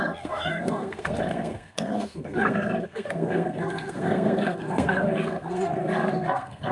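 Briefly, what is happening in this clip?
Feral-dog puppies growling over raw meat in long runs of short, back-to-back growls, one after another: food guarding while they eat.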